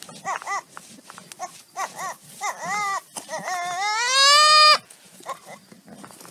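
Goat bleating: a run of short bleats, then one long rising bleat about three and a half seconds in that cuts off suddenly.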